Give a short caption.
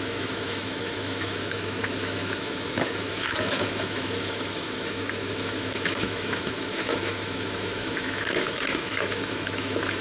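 Liquid bubbling in a stainless saucepan on an electric hob, with a steady hiss.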